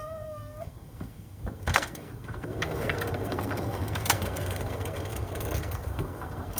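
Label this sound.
cat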